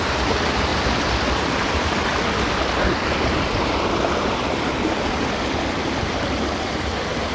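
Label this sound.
stream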